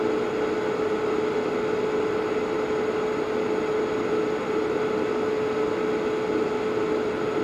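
Barrel scanner club light running: a steady whirring hiss with a constant mid-pitched hum.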